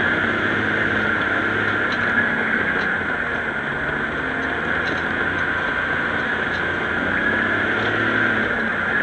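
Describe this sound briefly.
Diesel engine of a tracked New Holland TM130 trail-grooming tractor running steadily under load, with a constant high whine over the engine note.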